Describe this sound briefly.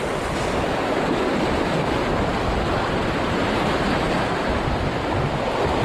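Whitewater of a river rapid rushing steadily around an open canoe as it runs down.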